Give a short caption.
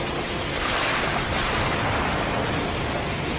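Stormy sea ambience.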